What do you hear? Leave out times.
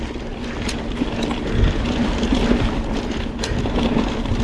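A mountain bike riding a dirt and gravel trail, with wind buffeting the rider's camera microphone, tyres crunching and the bike rattling over bumps and roots.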